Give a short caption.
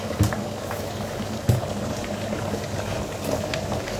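Water boiling in a large stainless steel pot.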